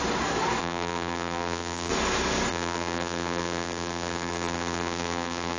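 London Midland diesel multiple unit running steadily at the platform, a steady engine drone as the train moves slowly past.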